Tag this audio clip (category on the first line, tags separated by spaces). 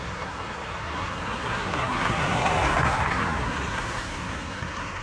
Sound effects > Vehicles
automobile car outside vehicle